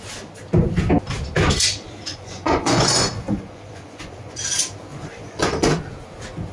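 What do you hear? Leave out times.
Wooden boards and metal clamps knocking and clattering as they are handled and set against a wooden slab on a workbench.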